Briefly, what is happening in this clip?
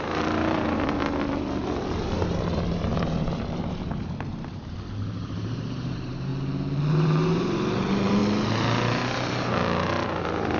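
1958 Chevrolet Viking 60 tow truck's engine pulling the truck along, its pitch rising in several sweeps as it accelerates and dropping back between them at each shift or lift, getting louder as the truck comes close and fading as it moves away.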